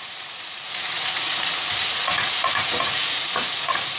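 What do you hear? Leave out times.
Diced onion frying in a nonstick pan with a steady sizzle.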